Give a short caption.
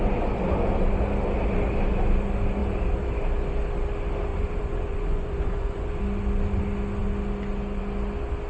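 Vancouver SkyTrain Expo Line car running through a tunnel, heard from inside the car: a continuous rolling rumble of wheels on rail.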